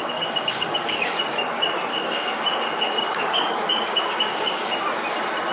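A bird calling faintly: a fast, even series of short, high notes held at one pitch, over a steady outdoor hiss.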